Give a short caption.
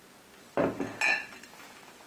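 Square white ceramic plates being set down and pushed together on a table.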